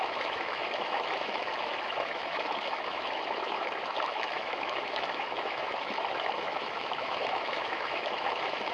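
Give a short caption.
Shallow woodland stream spilling over a submerged branch in a small cascade: a steady rush of running water.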